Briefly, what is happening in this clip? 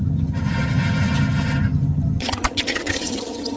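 Water sloshing and dripping as metal saw parts are handled in a bucket of electrolysis rust-removal solution, with a few sharp clicks of metal.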